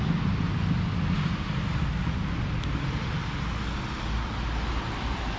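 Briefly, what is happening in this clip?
Street traffic on a rain-wet road: a steady hiss of tyres on wet asphalt, with the low hum of car engines.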